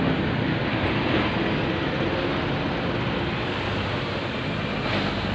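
Roadside traffic: motor vehicle engines running close by, over a steady rushing noise.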